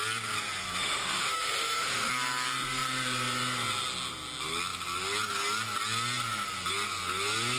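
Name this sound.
snowmobile engine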